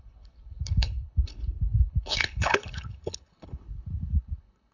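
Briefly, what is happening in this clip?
A small die-cast metal toy car splashing into a swimming pool.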